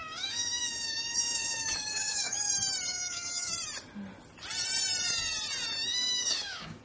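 Cat yowling in long, drawn-out calls: one of about four seconds, a second that rises and falls, then a fainter, shorter call near the end.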